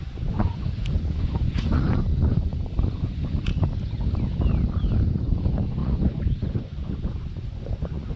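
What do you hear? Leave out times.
Strong wind buffeting the microphone: a heavy, gusty low rumble.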